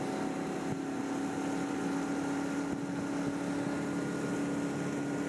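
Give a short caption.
Towboat engine running steadily at speed, about 36 mph, under a continuous hiss of water spray thrown up by a barefoot skier's feet.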